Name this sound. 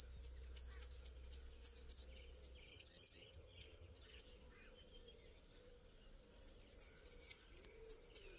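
songbird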